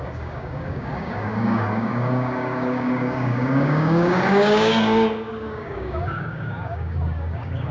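Sports car engine revving as the car accelerates past, its pitch climbing for about three seconds to the loudest point and then cutting off suddenly as the throttle is lifted, about five seconds in.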